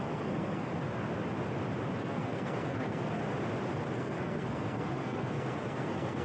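Fast mountain stream running over boulders: a steady rush of white water.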